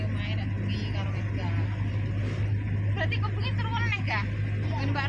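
Steady low drone of a moving car, engine and road noise heard from inside the cabin, with people's voices talking over it.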